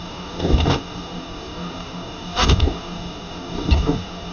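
Homemade magnet motor built around a fidget spinner, its metal rod lever being worked by hand against the wooden board: three short, irregularly spaced knocks with a little clatter, over a steady low hum.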